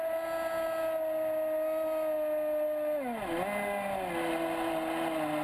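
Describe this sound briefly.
Traxxas Spartan RC speedboat's brushless electric motor running at high speed with a loud whine that sinks slowly in pitch, heard from a camera on board.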